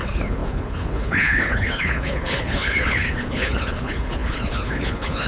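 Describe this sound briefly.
Gulls calling.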